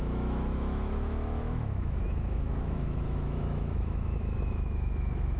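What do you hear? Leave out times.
Harley-Davidson Sportster V-twin engine under way.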